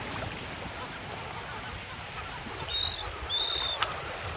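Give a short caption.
A flock of gulls and terns calling, with scattered squawks over a steady background of wind and water.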